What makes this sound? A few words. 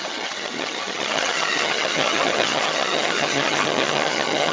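passenger train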